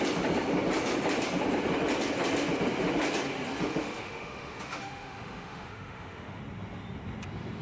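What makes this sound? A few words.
train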